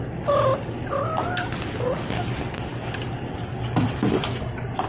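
Cat giving a few short chirps in the first two seconds, one rising in pitch. Later come several sharp knocks and bumps, the loudest about four seconds in.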